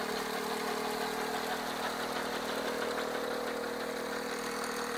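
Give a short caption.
Eagle ultralight aircraft's engine and propeller running steadily at low power while taxiing, the pitch edging slowly higher over the course of the run.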